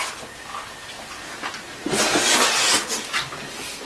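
A bite into a cheeseburger and chewing, with a short rustling, scraping noise about two seconds in that lasts about a second.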